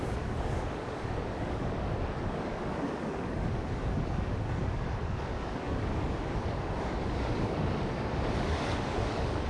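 Sea surf breaking and washing over shore rocks, a steady rushing, with wind buffeting the microphone.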